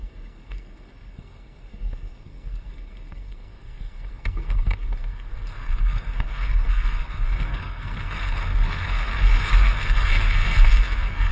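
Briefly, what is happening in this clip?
Mountain bike descending a rough dirt-and-gravel trail, heard from the rider's helmet camera.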